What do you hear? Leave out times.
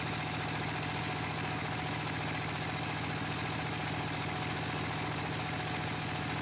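Single-cylinder stationary diesel engine running steadily, the engine that powers the sawmill's band saw.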